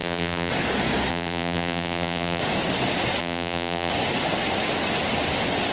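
Steady rushing of a river flowing beneath a bridge, an even hiss with no breaks.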